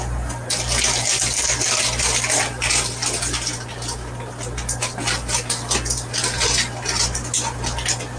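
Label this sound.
plastic bag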